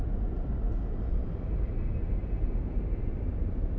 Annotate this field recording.
binaural soundwalk through the main station, the city, the country & me: may 12, 2014